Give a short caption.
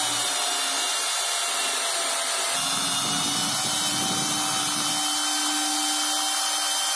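Electric drill mounted in a drill-press stand starts up and runs with a steady whine while its bit bores into a wooden block. The pitch sags slightly a few times as the bit bites.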